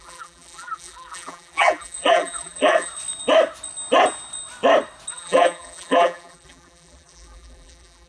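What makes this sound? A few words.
dog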